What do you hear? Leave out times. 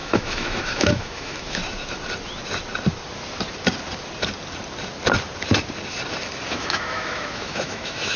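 Homemade wooden-pole camp chair with a canvas sling being handled: scattered short knocks of wood and rustles of canvas.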